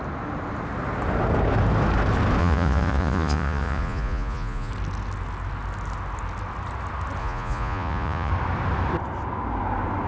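A car approaching on a road: its tyre and engine noise swells to a peak about one and a half seconds in and then fades. Steady low outdoor background noise follows.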